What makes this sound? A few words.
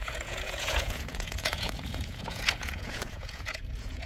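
rustling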